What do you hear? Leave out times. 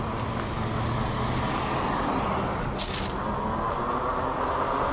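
Electric e-bike motor whining while riding, its pitch falling and rising with speed, over a steady rush of wind and road noise.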